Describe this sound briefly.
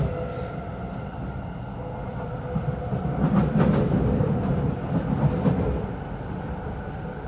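Cabin noise of a Kawasaki C751B metro train running at speed on elevated track: a steady rumble of wheels on rail with a faint whine.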